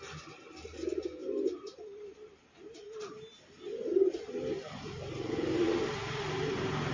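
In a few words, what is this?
pigeon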